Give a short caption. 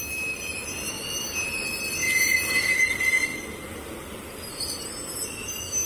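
A slow-moving train of flat wagons loaded with rails rolls along with a steady low rumble.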